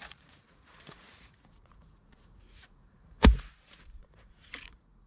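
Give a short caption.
Axe splitting firewood on a chopping block.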